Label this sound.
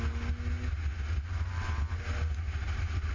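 vehicle engine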